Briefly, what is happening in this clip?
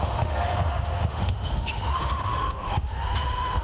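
Basketball in play on a hardwood sports-hall floor: the ball thudding as it bounces and sneakers squeaking in short high chirps, over a steady murmur of spectators' voices echoing in the hall.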